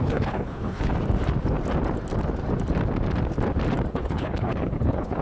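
Road noise heard from inside a moving vehicle: wind buffeting the microphone over a steady low rumble, with many quick knocks and rattles of the vehicle throughout.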